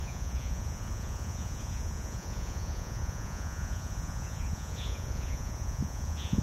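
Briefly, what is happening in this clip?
Outdoor ambience: a steady high-pitched buzz over a low rumble, with a few faint clicks.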